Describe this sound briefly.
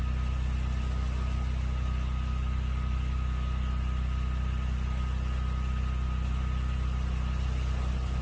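Steady low engine hum, like a motor idling, with a thin high whine over it; it does not change.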